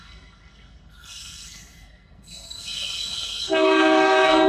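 Approaching diesel locomotive sounding its horn in one loud blast of about a second, several tones together, near the end. Before it, the rush of the oncoming train grows louder.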